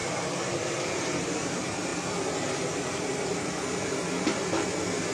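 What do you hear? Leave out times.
Gas blowtorch roaring steadily while singeing the hair off a dog carcass.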